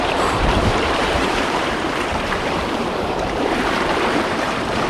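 Shallow river water rushing steadily over a riffle, an even hiss and wash.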